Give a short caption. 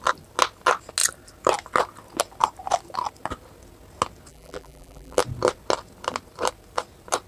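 Close-miked crunching and chewing of dry edible clay pieces dipped in a creamy clay paste. Crisp crunches come in quick runs, with a few short pauses between bites.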